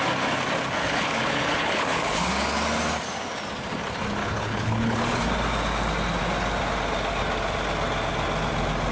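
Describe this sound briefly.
Diesel engine of a 1991 Peterbilt 320 cab-over truck running as the truck drives off slowly.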